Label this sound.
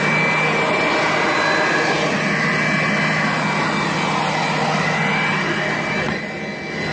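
leaf blower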